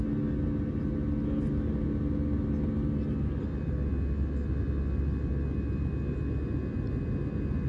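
Jet airliner cabin noise just after takeoff: a loud, steady low rumble of the engines running at climb power, heard from a window seat beside the engine. A humming tone in the noise drops away about three and a half seconds in.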